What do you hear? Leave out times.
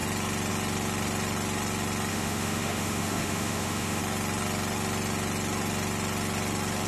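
Sakura Storm D9000E generator engine running steadily under heavy load from a load bank, its panel meter reading about 7.5 on power, 225 V and 48 Hz, so the engine is pulled slightly below its 50 Hz speed.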